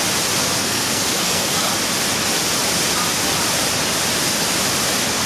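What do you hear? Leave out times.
Waterfall rushing steadily, a loud, even roar of water pouring over rock.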